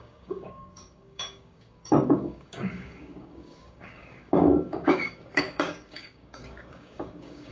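Chopsticks and ceramic bowls clinking and knocking on a table as two people eat, with scattered small clicks and louder clatters about one and a half and four and a half seconds in.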